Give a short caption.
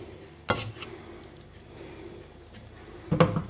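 Metal spoon clinking and scraping against a stainless steel pot and a tin can as food is spooned into the pot: a scattered handful of sharp clinks and taps.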